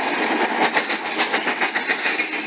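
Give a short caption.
Intermodal freight train cars rolling past at speed: a steady rumble and rattle from the wheels, with rapid clicking as they run over the rails.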